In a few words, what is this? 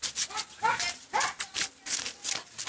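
dog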